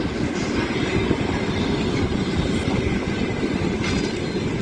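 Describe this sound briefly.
Russian Railways passenger coaches rolling past the platform, a steady rumble of wheels on the rails.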